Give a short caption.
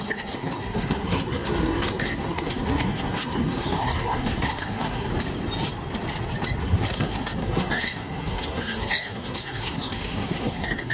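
Crawler bulldozer working on crushed stone: its diesel engine runs steadily under many small clicks and knocks from the steel tracks and the stone being pushed and driven over.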